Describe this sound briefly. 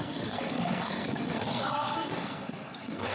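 Basketball game in an echoing gym: the ball bouncing on the hardwood floor, sneakers squeaking as players run and cut, and players' voices calling out.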